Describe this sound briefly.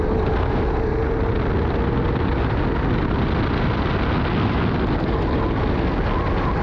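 Sodi racing kart engine running at race pace, its pitch rising and falling through the corners, under a steady rush of wind on a helmet chin-mounted camera.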